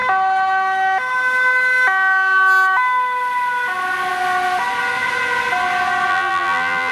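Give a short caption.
Ambulance two-tone siren, alternating steadily between a high and a low note.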